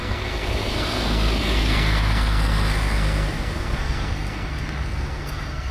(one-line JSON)
{"title": "cologne, karthäuser wall, bell of nearby cloister and traffic", "date": "2009-08-02 15:18:00", "description": "cloister bells vanishing in the street traffic\nsoundmap nrw: social ambiences/ listen to the people in & outdoor topographic field recordings", "latitude": "50.92", "longitude": "6.96", "altitude": "53", "timezone": "Europe/Berlin"}